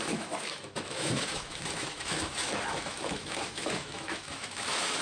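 Plastic bags and bubble wrap crinkling and rustling as they are handled and pulled out of a cardboard box, in irregular bursts that are loudest about a second in and near the end.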